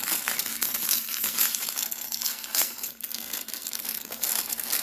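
Crinkling, rustling plastic wrapper, with many quick irregular crackles, as a roll of María cookies is unwrapped.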